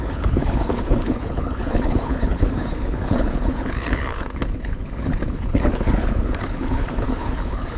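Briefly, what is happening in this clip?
Electric mountain bike ridden over a rough trail: tyres rolling over dirt and stones, with frequent rattles and knocks from the bike and wind on the microphone.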